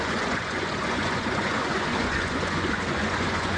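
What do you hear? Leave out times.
Shallow mountain stream running over rocks: a steady, even rush of water.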